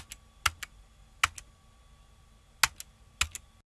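Computer keyboard keystrokes: a few slow, separate key presses, each a pair of quick clicks, over a faint hum. The sound cuts off suddenly near the end.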